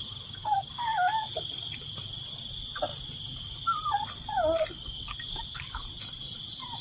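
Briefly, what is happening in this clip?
Insects chirring steadily, with puppies whimpering.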